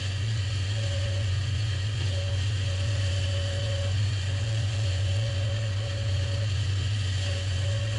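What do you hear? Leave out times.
New Holland tractor engine running steadily under load while the Shelbourne hedge cutter's flail head cuts grass on a ditch bank.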